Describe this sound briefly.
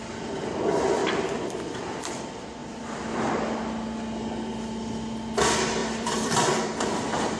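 Long folded sheet-metal profiles being carried and laid on a stack: the thin metal wobbles and rattles.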